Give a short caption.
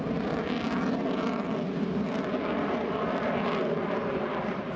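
A Sukhoi Su-30MKM fighter's twin AL-31FP turbofan jet engines during a low aerobatic display, a loud continuous noise that slowly shifts in pitch as the aircraft turns and changes distance.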